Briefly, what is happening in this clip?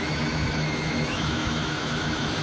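Electric drill running, turning a crank pulley past a crankshaft sensor.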